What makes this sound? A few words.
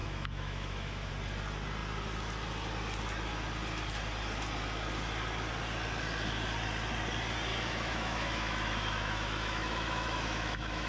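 truck engine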